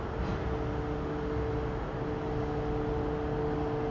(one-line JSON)
{"title": "Knife Sharpener on Barcelona", "date": "2011-01-17 11:20:00", "description": "An old profession that has a very particular way of advertising their service using a whistle.", "latitude": "41.39", "longitude": "2.14", "altitude": "83", "timezone": "Europe/Madrid"}